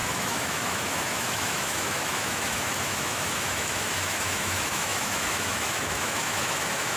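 Heavy rain pouring down in a storm, a steady even hiss.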